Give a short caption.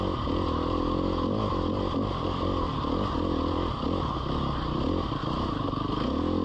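Dirt bike engine running hard, its revs rising and falling again and again as the rider works the throttle.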